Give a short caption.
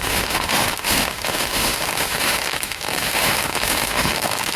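Thin plastic packaging squeezed and crinkled by hands, a dense, continuous crackle with brief pauses.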